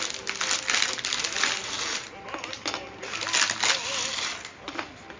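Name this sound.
plastic wrapper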